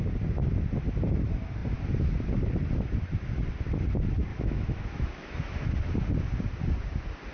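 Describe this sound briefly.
Irregular low rumbling buffets of air on the camera microphone, coming in uneven gusts throughout.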